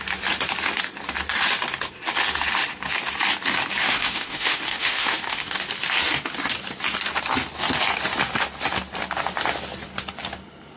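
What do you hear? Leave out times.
Padded paper mailing envelope being handled and torn open by hand: a long run of crinkling and rustling paper that dies down.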